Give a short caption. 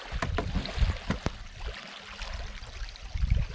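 Small waves lapping on a pebble lake shore, with wind rumbling on the microphone in gusts.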